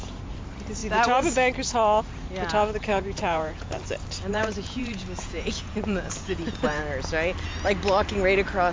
East Village, Calgary, AB, Canada - towards East Village Experience Discovery Centre
“This is my Village” explores narratives associated with sites and processes of uneven spatial development in the East Village and environs. The recorded conversations consider the historical and future potential of the site, in relation to the larger development of the East Village in the city.
April 2012